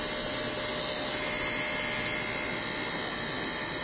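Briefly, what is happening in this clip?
Handheld electric vibration massager running steadily while pressed against a patient's chest for chest vibration physiotherapy, with a few soft bumps as it is moved.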